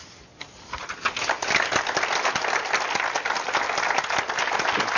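Audience applause: a few scattered claps that build within about two seconds into steady clapping from the whole room.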